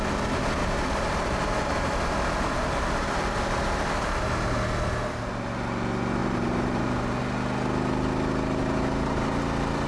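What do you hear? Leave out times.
Triumph Tiger 1200 Rally Pro's three-cylinder engine running on the move, its pitch rising and falling as the throttle is opened and closed, over steady wind and road noise.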